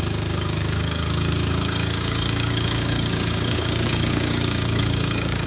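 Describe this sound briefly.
Small boat's engine running steadily under way, its pitch wavering slightly now and then.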